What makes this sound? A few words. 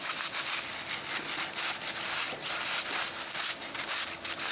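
snow scraping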